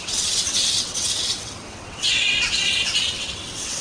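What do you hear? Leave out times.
A roosting colony of grey-headed flying-foxes calling.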